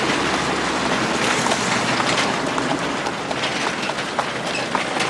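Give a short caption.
Road traffic passing close by: engines and tyres running steadily, with scattered clicks and clatter.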